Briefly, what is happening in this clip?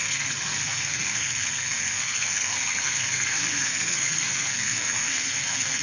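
A steady, even hiss like rushing water, unchanging throughout, with a couple of faint ticks.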